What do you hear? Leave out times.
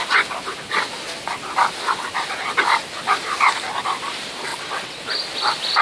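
A dog and a young European badger play-fighting.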